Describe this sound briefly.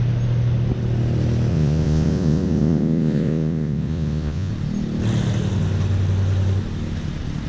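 Diesel-electric locomotive engine running with a steady low throb.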